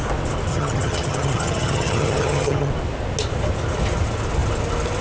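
Teknic ClearPath servo motor driving the Z axis of a G0704 CNC mill, running dead quiet: only a faint low hum, with a faint steady whine for about a second in the middle and two short clicks a little later.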